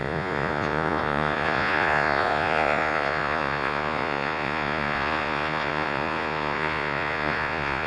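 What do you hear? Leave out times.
HO scale model train rolling along the track, picked up by a camera riding on the train.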